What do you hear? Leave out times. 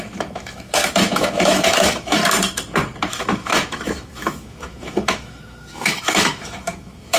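Plastic toy garbage truck and small plastic toy bins being handled.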